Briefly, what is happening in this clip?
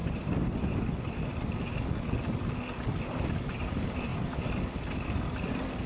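Wind rushing over the microphone and rolling noise of a bicycle being ridden at a steady pace.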